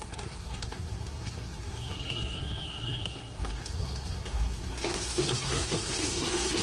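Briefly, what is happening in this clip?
Steel spatula scraping and knocking against a large iron wok as egg is stirred.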